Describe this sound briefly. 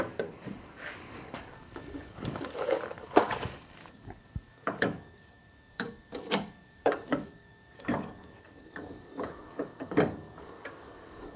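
Irregular light clicks, taps and knocks of a sealed-beam headlight unit and its retaining ring being pressed and fitted into a car fender's headlight bucket.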